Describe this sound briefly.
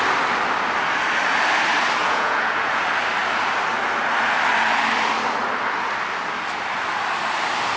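Road traffic noise.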